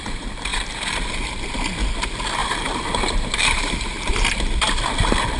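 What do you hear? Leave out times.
Sea kayak paddled through floating brash ice: paddle splashes and water along the hull, with small ice pieces knocking and scraping against the boat.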